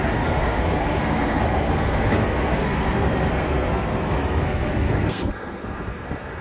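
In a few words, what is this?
train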